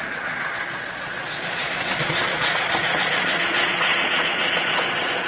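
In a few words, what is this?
model train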